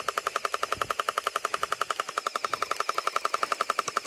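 Toy blaster firing on full auto: a steady, rapid clatter of about a dozen shots a second.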